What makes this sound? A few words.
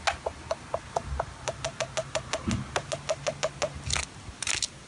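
budgerigar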